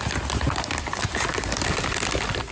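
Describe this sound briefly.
Metallic anti-static shielding bag and clear plastic packaging bag crinkling as they are handled and lifted out of a cardboard box.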